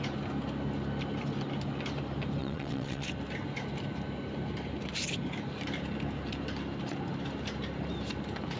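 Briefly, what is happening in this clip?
A steady low mechanical hum running throughout.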